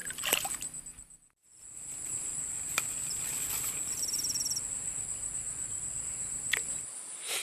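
Insects chirping in a steady, high-pitched, rapidly pulsing trill, with a few faint clicks.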